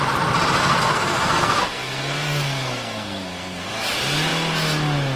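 Car doing a burnout: a steady roar of high-revving engine and spinning tyres. About one and a half seconds in it drops off suddenly, and the engine then revs up and down a few times.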